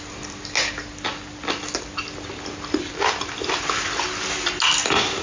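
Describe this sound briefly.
Close-miked eating sounds of pounded yam dipped in black soup and eaten by hand: soft, wet mouth smacks and clicks at irregular intervals.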